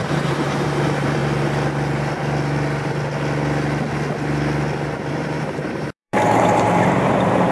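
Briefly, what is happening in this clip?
Heavy diesel truck engines running steadily, with traffic noise on an icy highway. There are two hard cuts.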